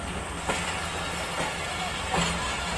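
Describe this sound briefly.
Pakistan Railways passenger coaches of the Allama Iqbal Express rolling past on the track: a steady low rumble with irregular clacks of wheels over the rail joints.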